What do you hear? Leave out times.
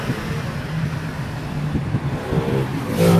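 Steady low rumble of outdoor city traffic and wind.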